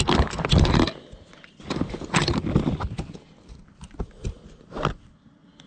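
Close-up handling of fishing line while a nail knot joining leader to fly line is finished. There is a second or two of dense rustling and scraping, then a few separate sharp clicks of nail clippers as the tag ends are trimmed.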